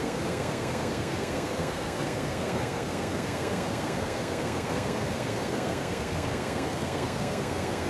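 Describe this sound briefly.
Highland river rushing over a rocky ledge into a pool: a small waterfall's steady roar of white water, with no change throughout.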